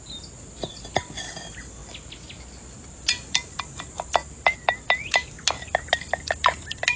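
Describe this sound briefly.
Scattered sharp clicks.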